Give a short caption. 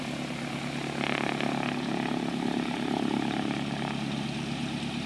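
Cessna 152's four-cylinder Lycoming engine and propeller running at low taxi power as the plane taxis.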